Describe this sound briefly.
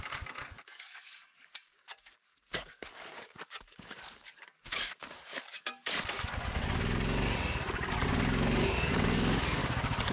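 Snowdog tracked snow sled's small engine running and revving as the machine is heaved around by hand.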